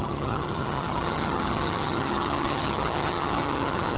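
Off-road four-by-four's engine running steadily under light throttle as it crawls at walking pace along a muddy track, heard from inside the cabin.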